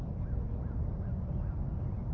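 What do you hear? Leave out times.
Birds calling in short chirps and calls.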